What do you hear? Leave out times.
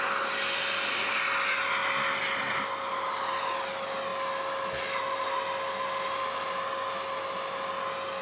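Vacuum cleaner running steadily with a constant whine, its hose nozzle drawn over a cat's fur.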